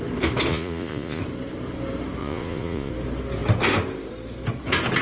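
Tracked excavator's diesel engine running steadily while it digs, with a few sharp knocks and clatters: one about half a second in, and a louder cluster near the end.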